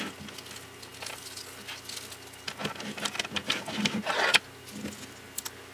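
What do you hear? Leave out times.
Handling noise from a self-adhesive LED light strip being wrapped around a plastic lamp core: scattered taps and rustles.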